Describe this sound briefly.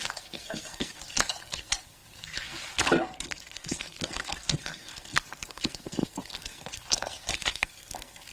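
Close-up kitchen sounds of coal being mixed in a bowl: crunching and scraping of crushed coal lumps, an egg broken into it, and repeated clinks and knocks of the dish and utensils.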